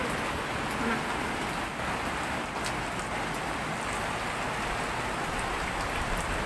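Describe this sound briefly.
A steady, even hiss with a few faint clicks scattered through it.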